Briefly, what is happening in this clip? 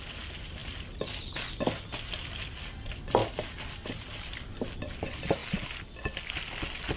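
Raw sliced beef being stirred by hand with its marinade and sweet potato starch: irregular wet squelches and small clicks. A steady high-pitched insect trill runs underneath.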